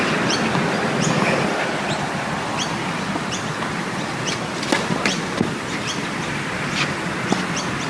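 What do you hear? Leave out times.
Tennis rally.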